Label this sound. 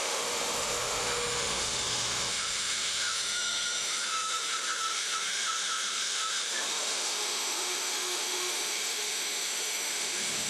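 track saw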